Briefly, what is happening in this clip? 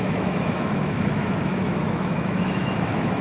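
Steady vehicle and road-traffic noise: a continuous engine hum and rumble, with no distinct events.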